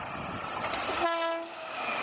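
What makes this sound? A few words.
passenger train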